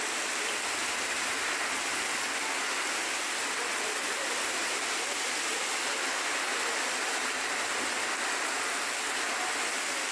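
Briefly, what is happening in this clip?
Heavy rain pouring steadily onto a waterlogged street, an even, unbroken hiss of water.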